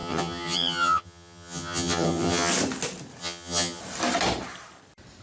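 A kitten gives one short meow that falls in pitch. A moment later comes a run of noisy rustles and bangs lasting about three seconds.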